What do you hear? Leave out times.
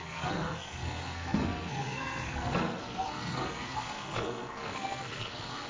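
1/10-scale 2WD short course RC trucks racing, their electric motors whining in high pitches that rise and fall with the throttle, with a few short knocks over the running noise.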